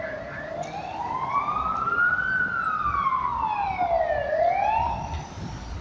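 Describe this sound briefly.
Emergency-vehicle siren wailing, its pitch sliding slowly up and down in long rises and falls.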